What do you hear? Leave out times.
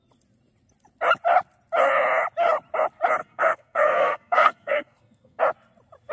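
Beagle pups giving tongue on a rabbit's scent trail.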